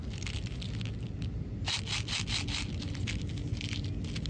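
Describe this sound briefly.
Plastic candy wrapper crinkling and crackling in several short bursts over a steady low hum.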